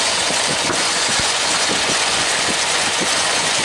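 1982 Dodge Power Ram's 360 V8 with a factory Carter Thermo-Quad carburetor idling steadily while cold, low and a little rough, the fast idle not kicking in. The owner suspects the choke is out of adjustment.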